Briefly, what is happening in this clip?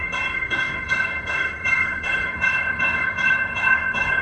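Railway level-crossing warning bell ringing in rapid, evenly spaced strikes as the gate arms come down, signalling an approaching train.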